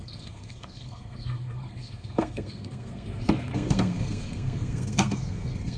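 Rabbits chewing pieces of tomato, with a few sharp clicks, and small birds chirping faintly in the background.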